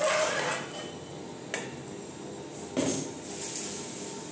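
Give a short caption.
Water poured into hot fried tomato masala in a frying pan, with a steady hiss throughout. Several sharp clinks of a steel spoon against the pan, some ringing briefly.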